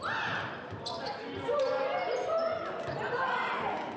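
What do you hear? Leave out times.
A basketball bouncing on a hardwood gym floor during live play, with players and people courtside calling out. Everything echoes in a large sports hall.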